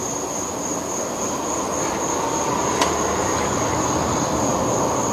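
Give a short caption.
Steady high-pitched trilling of insects, with a few sharp clicks and taps scattered through it.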